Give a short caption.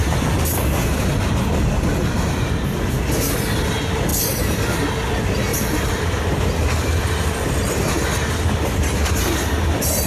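Union Pacific freight cars rolling past close by: a steady rumble of steel wheels on rail, with repeated sharp clicks as wheel sets go by.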